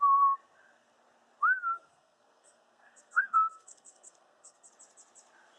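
Three loud whistled notes about a second and a half apart, each a quick upward slide followed by a short held tone. From about two and a half seconds in, faint rapid high ticking runs underneath.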